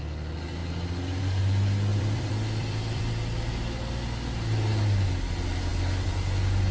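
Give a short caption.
Mercedes-Benz O-500MA bus's diesel engine pulling under acceleration, its exhaust holed.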